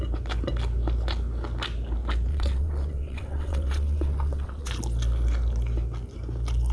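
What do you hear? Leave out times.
Close-miked eating: crunching bites of raw onion and chewing of biryani rice, with many sharp crunches throughout. A steady low hum runs underneath.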